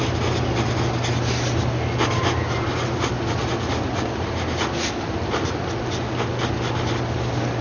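A pen writing on ruled journal paper: a run of short, faint scratching strokes as a line of words is written, stopping near the end.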